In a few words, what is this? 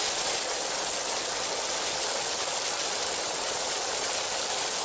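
rain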